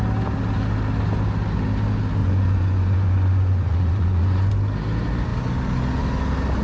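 Side-by-side ATV engine running with a steady low hum, its tone deepening slightly between about two and a half and four and a half seconds in.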